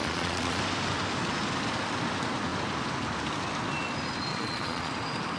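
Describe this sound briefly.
Steady city road traffic noise.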